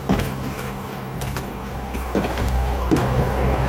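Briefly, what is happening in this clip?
Footsteps inside a camper: four dull thuds on the floor.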